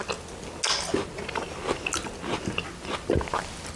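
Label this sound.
eating watermelon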